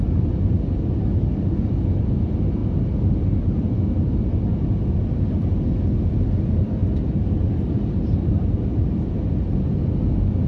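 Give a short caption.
Steady low roar of a jet airliner's turbofan engines and rushing air, heard from inside the passenger cabin while the plane descends to land.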